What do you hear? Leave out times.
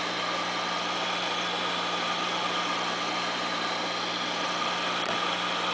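Steady electrical hum with a hiss.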